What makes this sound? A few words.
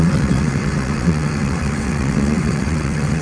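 traffic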